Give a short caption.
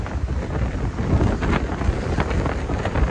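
Wind buffeting the microphone in uneven gusts on the deck of a moving passenger boat, over a steady rush of water and a low rumble.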